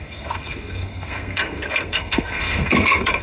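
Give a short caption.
Scattered light metallic clicks and taps of a bolt, washers and spanner as the silencer mounting bolt of a two-stroke three-wheeler is fitted.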